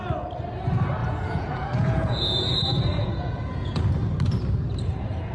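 A referee's whistle blows once, short and steady, a little over two seconds in. About two seconds later comes a sharp smack of a hand striking a volleyball, the serve, with a few more ball hits around it. Shouting and talking voices run underneath.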